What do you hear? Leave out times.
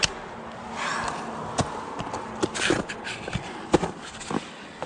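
Ice axe picks swung and driven into waterfall ice: a run of sharp, irregular strikes and chipping, some coming in quick clusters.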